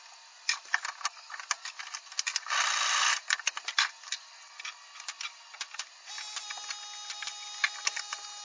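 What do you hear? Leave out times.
Woodworking on a plywood desk.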